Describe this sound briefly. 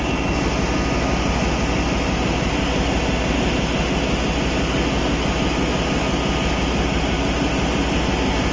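Steady, loud drone of ship's engine-room machinery, with a fast low pulsing underneath and no distinct knocks or clanks.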